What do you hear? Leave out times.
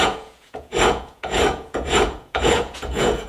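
Hand file rasping across the edge of a steel axe head held in a vise, smoothing the freshly cut profile.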